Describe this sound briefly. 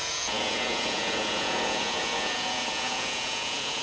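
Birds chirp faintly, with a few clicks of hands on gravel.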